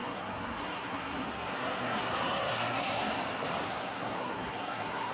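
Ambulance driving along a street: a steady rush of engine and road noise, with no siren wail.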